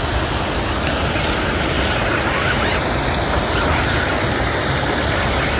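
Steady outdoor background hiss, like wind or moving water, with a few faint clicks.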